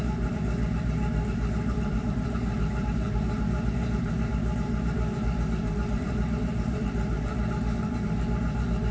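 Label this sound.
car exhaust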